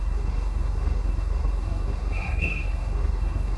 Bugeat, France - WLD 2014 gare de Bugeat
Common countryside birds_Train arrival and departure_Masterstation working on the bell
14 April 2014